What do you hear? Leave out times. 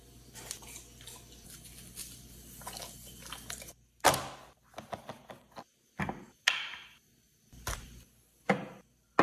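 Kitchen preparation sounds: a string of sharp knocks and thuds of utensils and containers.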